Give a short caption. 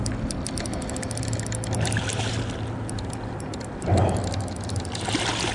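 Water splashing as a hooked striped bass thrashes at the surface beside the boat while it is being netted.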